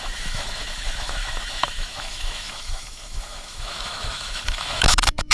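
Wind rumbling on an action camera's microphone, then about five seconds in a very loud, distorted burst of noise on the microphone that cuts out in brief gaps.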